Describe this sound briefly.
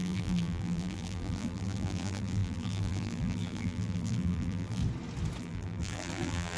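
Water trickling and splashing.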